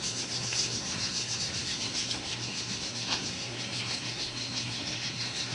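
Chorizo frying in a skillet: a steady sizzle with a fast, even crackling pulse over a low hum, and a sharp clatter near the end.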